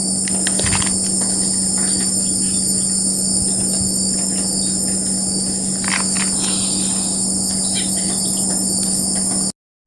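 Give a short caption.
Night chorus of crickets and other insects, a steady high-pitched shrilling, over a steady low hum.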